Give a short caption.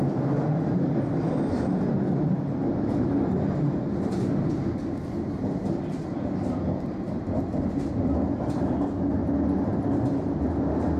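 London Underground S7 Stock train running through a tunnel, heard from inside the carriage: a steady rumble of wheels on rails with scattered clicks over rail joints.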